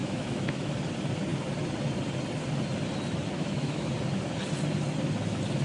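A steady low rumble, like a machine running in the background.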